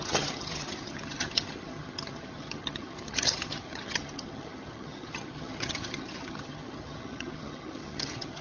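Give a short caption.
Clear plastic bags crinkling in irregular bursts as they are picked up and handled, with plastic play-dough tools and cutters packed inside.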